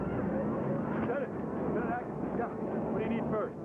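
Indistinct, overlapping voices over a steady, noisy background rumble, with no single clear speaker.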